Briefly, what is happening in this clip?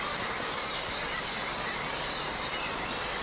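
Steady forest ambience.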